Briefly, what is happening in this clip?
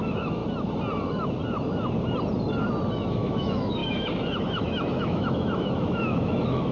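Steady rush of churning sea water from a ferry's propeller wash, with many gulls calling over it in quick, repeated cries.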